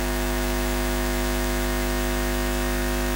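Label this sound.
electrical hum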